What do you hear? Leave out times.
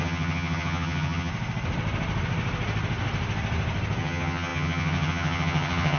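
Portable band sawmill's engine and blade.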